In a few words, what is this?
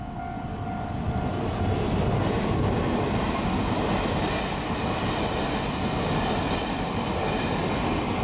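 train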